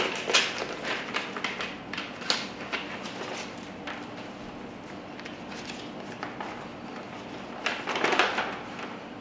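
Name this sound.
paper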